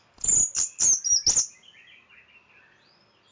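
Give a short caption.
Caged orange-headed thrush (Geokichla citrina) singing.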